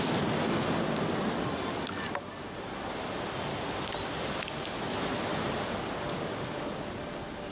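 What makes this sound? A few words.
ocean surf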